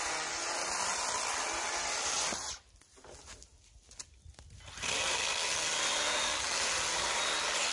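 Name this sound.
chainsaw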